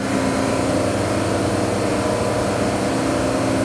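Steady drone of running machinery: a constant low hum with a few steady tones above it, unchanging in level.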